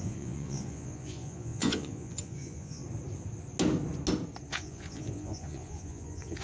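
Sharp metal knocks as a steel pipe is tapped against a tractor's front wheel hub to seat the greased wheel bearing: one about one and a half seconds in, then two close together about two seconds later, and a lighter tap after them. Crickets chirr steadily throughout.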